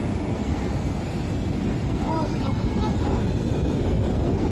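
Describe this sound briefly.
Sea surf breaking on a pebble beach.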